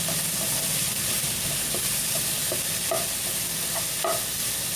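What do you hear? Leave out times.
Diced Spam, carrots and spring onions sizzling steadily in a nonstick wok while a plastic slotted spatula stirs and scrapes them, with frequent sharp clicks of the spatula against the pan.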